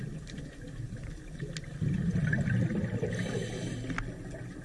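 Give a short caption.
Scuba regulator breathing heard underwater: exhaled bubbles rumbling in three long bursts, with the hiss of the regulator between them.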